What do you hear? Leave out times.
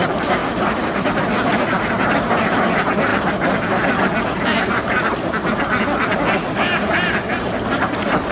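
A large flock of domestic ducks quacking continuously, many calls overlapping into a steady din.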